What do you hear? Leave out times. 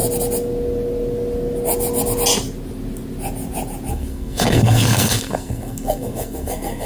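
Graphite pencil scratching on sketchbook paper in short, faint strokes.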